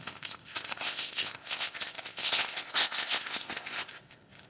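Foil wrapper of a 2011 Donruss Elite football card pack crinkling as it is torn open by hand, a dense run of crackles that stops about four seconds in.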